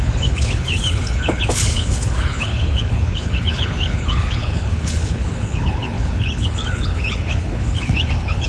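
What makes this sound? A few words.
chick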